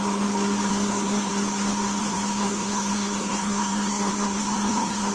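Countertop blender running steadily at one speed, its motor humming at an even pitch as the blades churn a jar of water.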